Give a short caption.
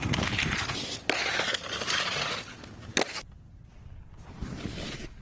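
A snowboard sliding and scraping over snow and a concrete ledge, a coarse hiss with three sharp knocks from the board.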